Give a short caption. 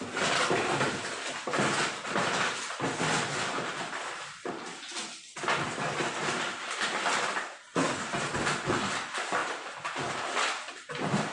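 Paper packing filler (leftover sticker backing paper) and cardboard rustling and crinkling as it is handled and pulled out of a parcel, in irregular bursts.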